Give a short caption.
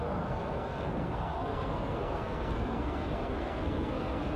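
F-35A Lightning II's single F135 afterburning turbofan at takeoff power as the jet lifts off and climbs away.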